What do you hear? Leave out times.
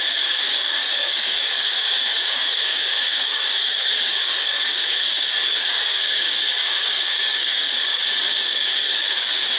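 A steady high-pitched drone that stays unbroken and unchanged throughout.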